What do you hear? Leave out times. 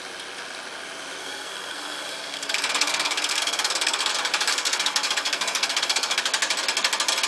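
Diesel engine of a heavily loaded log truck running under load.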